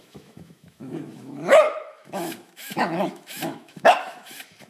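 Young Pembroke/Cardigan cross corgi puppy barking at a cordless drill held in front of him: a string of about six sharp barks, starting about a second in.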